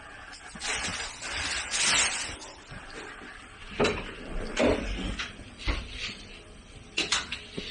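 A lever handle turned and the latch of a bathroom door clicking as the door is opened, with a few knocks and one louder clunk a little after the middle, preceded by a rustle.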